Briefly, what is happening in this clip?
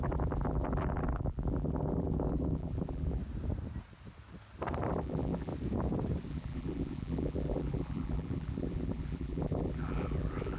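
Wind buffeting a smartphone's microphone in uneven low gusts, with short knocks from the phone being carried at a walk.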